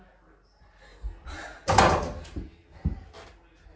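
A mini basketball striking an over-the-door mini hoop: a loud bang of the backboard against the door about two seconds in, with a few softer thumps before and after.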